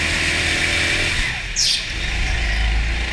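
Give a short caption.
Go-kart motor heard from on board while racing, its pitch rising and falling as the kart speeds up and slows through the corners.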